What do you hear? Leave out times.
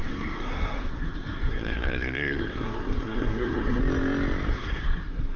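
Combustion dirt bike engines revving up and down close by, their pitch rising and falling. A higher whine comes and goes above them, over steady wind and rough-ground rattle on a handlebar-mounted camera.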